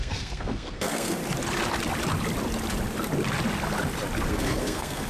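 Wind buffeting the microphone over steady boat and water noise on an open fishing boat at sea. The sound changes abruptly about a second in and becomes brighter and hissier.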